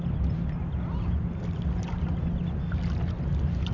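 Yamaha outboard motor idling as a steady low hum, with water washing around the boat and a few faint ticks.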